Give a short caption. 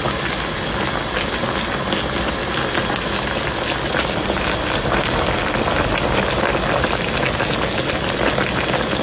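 Pickled-vegetable hotpot broth bubbling at a full boil in an uncovered pan, a steady crackling bubble that grows louder.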